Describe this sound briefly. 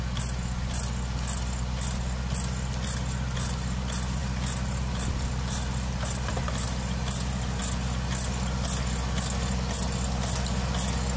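Small tractor engine running steadily while pulling a compost spreader trailer.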